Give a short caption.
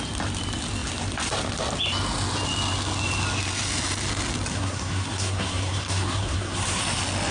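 A mass of safety matches catching fire together.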